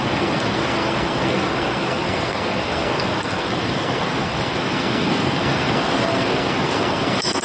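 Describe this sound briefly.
Steady background hiss of outdoor ambience while a plastic lawnmower recoil starter is handled.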